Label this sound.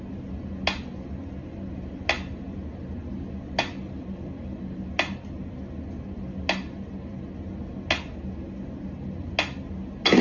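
metronome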